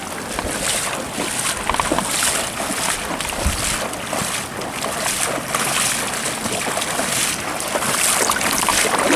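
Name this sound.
water splashing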